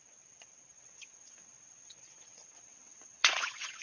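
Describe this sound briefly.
Insects chirring with a steady high tone.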